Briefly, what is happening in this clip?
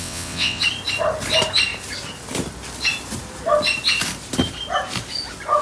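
Digging at the roots of a bamboo clump with a long-handled tool: scattered knocks, scrapes and rustles, with short high chirps in between.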